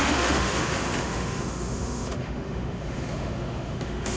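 Postwar Lionel toy freight train, pulled by Erie Alco diesels, running on the track: a steady mechanical rolling and motor noise that fades over the first two seconds and then stays faint.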